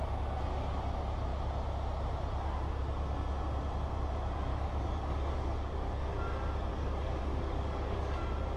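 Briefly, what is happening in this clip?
Helicopter in flight heard from inside its cabin: the engine and rotor make a loud, steady low drone with a rushing noise over it.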